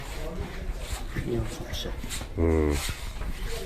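A man's short wordless vocal sound, one low drawn-out tone a little past halfway, over faint room noise with a few light clicks.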